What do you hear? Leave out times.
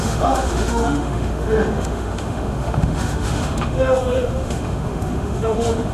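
Indistinct, scattered voices over a steady low rumble on the microphone, with a few sharp clicks.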